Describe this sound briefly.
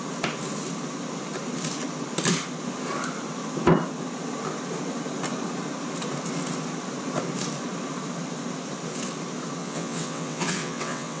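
Steady machine hum, like a kitchen fan or appliance motor, with a few scattered light clicks and knocks.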